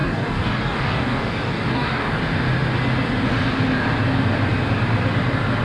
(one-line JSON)
{"title": "Stadtkern, Essen, Deutschland - essen, forum for art & architecture, exhibition", "date": "2014-06-17 15:30:00", "description": "Inside the ground floor exhibition hall of the forum for art and architecture during the intermedia sound art exhibition Stadtklang//: Hörorte. Excerpt of the sound of the multi-channel composition with sound spaces of the city Essen.\nProjekt - Klangpromenade Essen - topographic field recordings and social ambience", "latitude": "51.46", "longitude": "7.01", "altitude": "81", "timezone": "Europe/Berlin"}